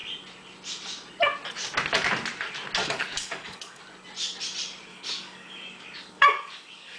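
An American Cocker Spaniel puppy giving a few short yips and whimpers that fall in pitch, the sharpest and loudest about two-thirds of the way through. Breathy, hissy noises come in between.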